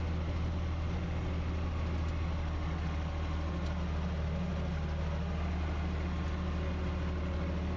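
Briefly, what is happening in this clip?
UTB Universal 445 tractor's four-cylinder diesel engine running steadily at an even speed, heard from inside the tractor's cab.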